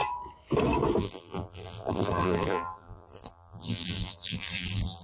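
Handling noises at a wooden storage bed platform: a panel and stored items being moved, giving clatter, knocks and rustling in three or four separate bouts, with a brief squeak just after the start.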